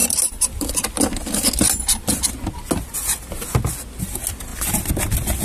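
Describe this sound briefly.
A hard plastic tool case being opened: clicks from its metal latches.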